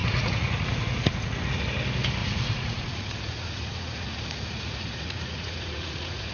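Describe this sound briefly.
Small wood fire crackling under a stone slab, with fish sizzling on the hot stone, over a steady low hum.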